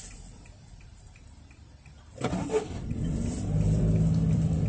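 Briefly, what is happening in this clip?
A Honda N-BOX heard from inside its cabin, quiet while stopped at a light.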